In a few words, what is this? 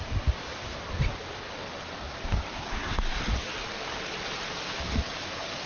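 wind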